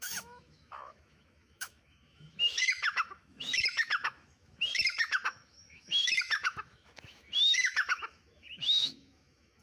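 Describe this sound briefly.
Grey francolins calling.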